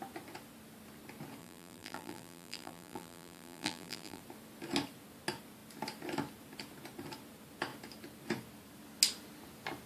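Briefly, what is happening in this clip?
Needle-nose pliers working inside the metal gear housing of a Sunbeam Mixmaster Model 12: scattered light metallic clicks and taps at an irregular pace over a faint steady hum.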